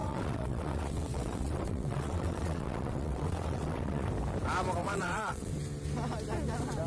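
An outrigger boat's motor running steadily under way, with wind buffeting the microphone and water rushing and splashing along the hull. Voices call out briefly about four and a half seconds in and again near the end.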